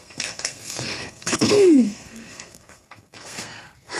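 Paper rustling and creasing as a sheet is folded in half, with a short, loud vocal sound about one and a half seconds in that starts noisy and falls in pitch.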